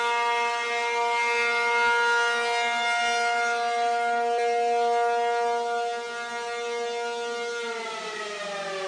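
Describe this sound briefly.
P-50 outdoor warning siren sounding loud from directly below. It holds one steady pitch.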